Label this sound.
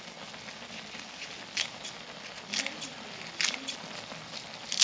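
scissors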